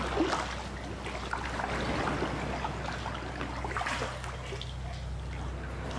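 Kayak paddle blades dipping into and pulling through calm sea water, with irregular splashing and dripping.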